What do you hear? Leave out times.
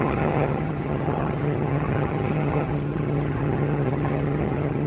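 Motorboat's engine running steadily under way, with rushing and splashing water along the hull.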